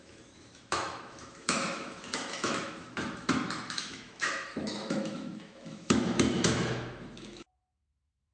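A large knife chopping and cracking into a plastic headphone earcup: about a dozen sharp, irregularly spaced cracks and crunches that grow louder, then stop abruptly near the end.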